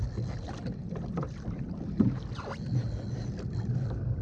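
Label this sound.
wind and water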